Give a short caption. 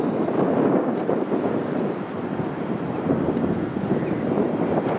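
Wind buffeting an outdoor microphone in a steady, uneven rush, with a few faint clicks.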